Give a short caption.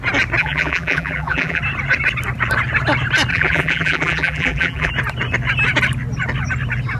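A flock of mallard ducks quacking and chattering on the water.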